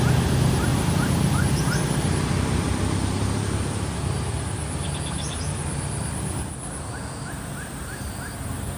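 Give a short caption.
Insects chirping in a steady, pulsing high buzz.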